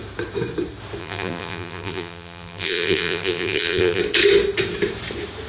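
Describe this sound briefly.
A stainless steel cartridge filter housing being assembled and sealed by hand, its metal parts clinking and knocking in several short spells with quieter gaps between.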